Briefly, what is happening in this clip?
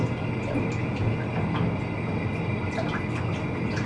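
Water running steadily into a bathtub, with small splashes and knocks from a toddler playing in the water.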